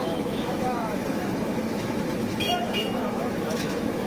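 Busy street ambience: indistinct voices over traffic noise, with a short vehicle horn toot about two and a half seconds in.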